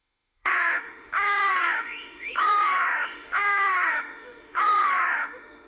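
A crow cawing five times in quick succession, each caw falling in pitch, over a steady low tone.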